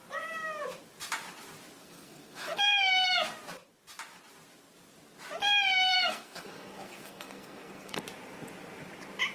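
Siamese cat meowing three times, long drawn-out calls, the middle one the loudest. A sharp click follows later.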